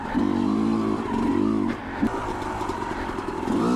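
Yamaha YZ250 two-stroke dirt bike engine revving up and down several times as the throttle is worked, with a sharp knock just after two seconds in.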